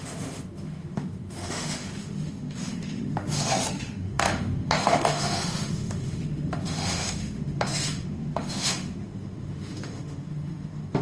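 A knife blade and hand scraping chopped walnuts across a wooden cutting board: a run of irregular rasping strokes, roughly one or two a second. A steady low hum runs underneath.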